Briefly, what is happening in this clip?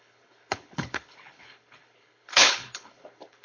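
A string of loud bangs and crashes of things being slammed and knocked about.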